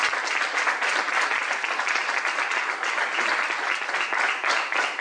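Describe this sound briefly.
Audience applauding.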